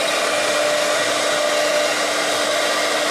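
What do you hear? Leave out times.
CNC router spindle running at high speed while its tapered carving bit cuts a relief into a wooden panel: a steady pitched whine over the hiss of the cutting, unchanging throughout.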